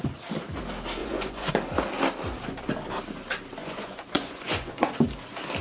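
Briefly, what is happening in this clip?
Bubble wrap and plastic packaging rustling and crinkling as they are handled, a steady run of irregular crackles and sharper snaps.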